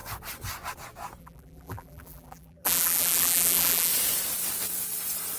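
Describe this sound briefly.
Handheld steam cleaner hissing in two blasts.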